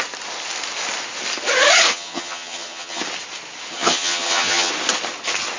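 Rustling and scraping as objects are handled off camera, with one long zip-like rasp about two seconds in and a few light knocks later.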